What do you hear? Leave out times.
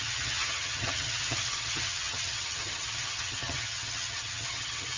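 Corned beef, diced potatoes and carrots sizzling in a frying pan as they are stirred with wooden chopsticks, with a few light clicks of the chopsticks against the pan. A low steady hum runs underneath.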